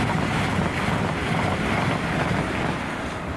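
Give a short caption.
A train passing through the station at speed.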